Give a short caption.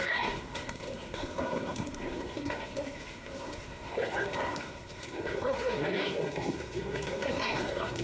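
Voices of children and adults talking and calling out, with no clear words.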